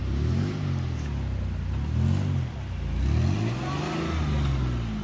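A 4x4's engine revving up and down about three or four times as the vehicle works for traction on a snowy, rocky trail, stuck and being backed up and driven forward again.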